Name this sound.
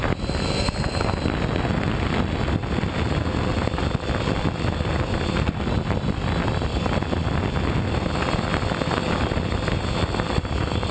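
drone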